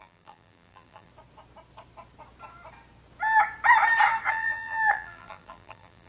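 Rooster clucking softly in a quick run of short notes, then crowing once, loudly, for nearly two seconds about three and a half seconds in, followed by a few more faint clucks.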